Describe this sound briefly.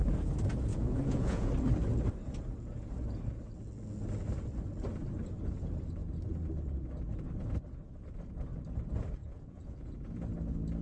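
VW Golf rally car's engine heard from inside the cabin, revving up and down through gear changes on a gravel stage, with stones and grit clicking against the underside.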